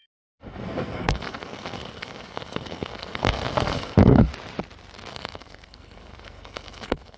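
Old film soundtrack noise: a steady crackling hiss with a few sharp pops, the loudest a heavier thump about four seconds in.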